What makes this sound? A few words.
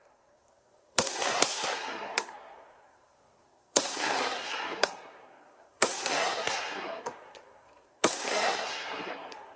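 rifle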